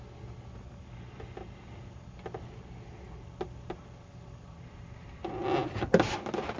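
Rubber trunk mat being lifted and handled, scraping and rubbing against the painted trunk floor, with a few light clicks first and a louder stretch of about a second and a half near the end.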